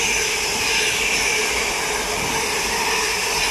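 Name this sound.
freight train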